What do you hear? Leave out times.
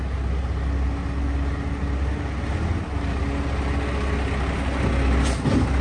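Diesel engine of a Peterbilt 520 garbage truck with a McNeilus ZR body running steadily and growing louder.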